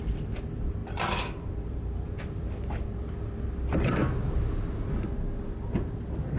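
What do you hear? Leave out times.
Heavy steel parts of a screen-printing carousel press being handled: scattered metallic clanks, clinks and knocks as the central hub is lifted off, fitted with a washer and set back on the post. A faint steady hum runs underneath.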